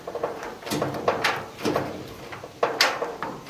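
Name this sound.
screwdriver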